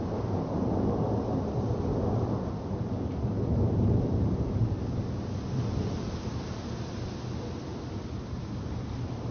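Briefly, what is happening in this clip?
Thunderstorm.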